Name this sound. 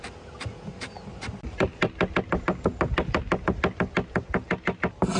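knife chopping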